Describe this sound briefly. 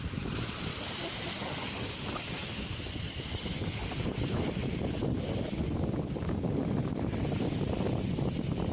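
Wind buffeting the microphone over small sea waves washing onto the beach.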